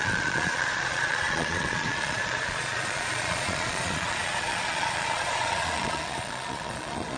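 Lucas swing-blade portable sawmill running steadily, its engine and spinning circular blade making a continuous whine as the saw head is pushed along a large walnut log to cut the first slab (jacket board).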